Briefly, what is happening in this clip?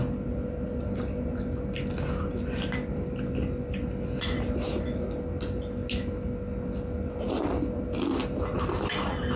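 Eating sounds: a metal spoon clinking and scraping against a ceramic bowl of soto, with soft chewing in between. The clicks come irregularly over a faint steady hum.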